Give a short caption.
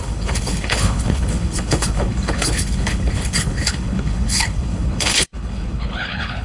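Bamboo strips being shaved and split on a hooked knife blade: irregular scraping and sharp clicks of the blade on bamboo, over a steady low hum.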